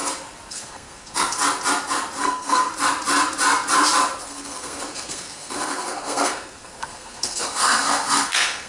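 Graphite pencil scratching across drawing paper in quick back-and-forth strokes, in four runs with short pauses between.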